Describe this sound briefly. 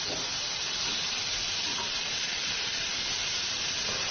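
Mixed vegetables frying in ghee and oil in a nonstick saucepan, sizzling steadily while a metal spoon stirs them, with occasional short scrapes and taps of the spoon against the pan.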